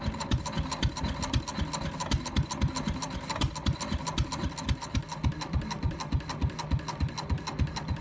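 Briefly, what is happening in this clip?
Fairbanks-Morse Z 1½ hp hit-and-miss stationary engine running on its first run after restoration, a fast, even clatter of strokes and valve gear.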